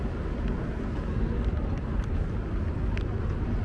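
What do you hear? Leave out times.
Busy city street ambience: a steady low rumble of traffic with the murmur of passers-by talking.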